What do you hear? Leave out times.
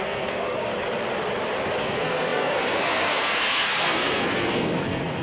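Naval HAL Tejas fighter's single GE F404 turbofan running at full take-off power during its deck run, a loud continuous jet noise with wind on the microphone.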